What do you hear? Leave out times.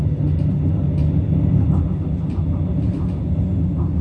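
Israel Railways passenger train running along the track, heard from inside the carriage: a steady low rumble with occasional faint ticks and rattles.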